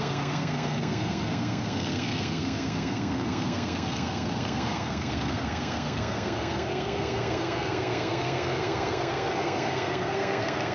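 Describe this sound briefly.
A field of sprint cars' V8 engines racing together on a dirt oval. Several engines are heard at once, their pitch rising and falling as they accelerate out of the turns and pass.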